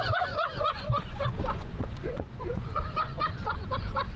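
Men whooping and shouting in excitement, with bursts of quick, chopped laughter, celebrating a chip shot holed for an eagle.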